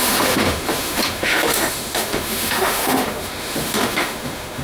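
Canon MAXIFY MB2020 inkjet printer's plastic housing sliding and scraping on a wooden desktop as it is turned around by hand, with a string of light knocks and clicks.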